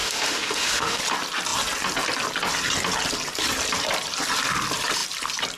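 Metal spoon stirring raw chicken pieces through a thick, wet masala in a metal pot: continuous wet squelching and sloshing, with many small clicks and scrapes of the spoon against the pot.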